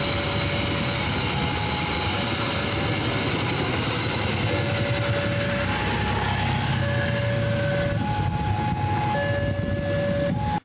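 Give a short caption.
Level-crossing warning signal alternating between two tones, while a diesel-hauled passenger train approaches and passes. The locomotive engine builds to a low rumble.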